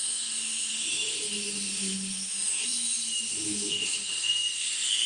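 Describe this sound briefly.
Rotary tool with a thin cut-off wheel spinning up with a rising whine.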